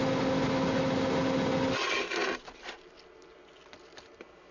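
A small motor running with a steady hum and hiss, cutting off about two seconds in, followed by a brief clatter and a few light clicks.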